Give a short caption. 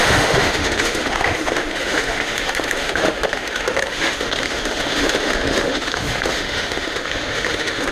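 Mountain bike rolling fast down a rocky, gravelly trail: a continuous rush of tyre noise over loose stones with constant rattling and knocking from the bike, and a few harder knocks over bigger rocks.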